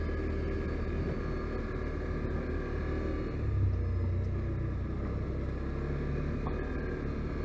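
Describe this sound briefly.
Can-Am Outlander 570 ATV's V-twin engine running steadily under way.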